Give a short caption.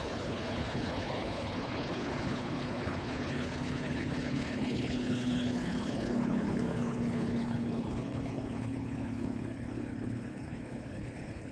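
Delta Boeing 737-900ER's CFM56-7B turbofan engines on landing approach, passing low overhead with the gear down.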